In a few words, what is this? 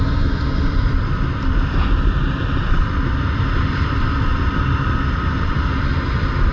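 motor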